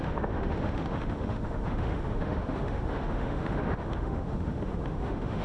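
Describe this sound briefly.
Wind rushing over the microphone from a moving vehicle, with the vehicle's road noise underneath; a steady, dense rushing with no breaks.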